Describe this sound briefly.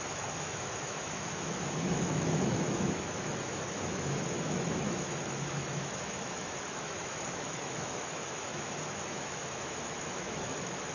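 Heavy rain pouring down steadily.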